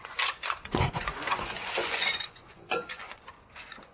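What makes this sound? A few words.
hand tools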